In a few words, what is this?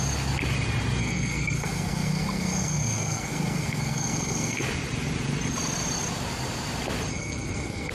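insect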